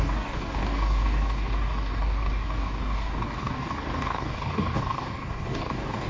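Scania R410 truck's 13-litre inline-six diesel engine idling steadily with a deep rumble, which drops back about halfway through.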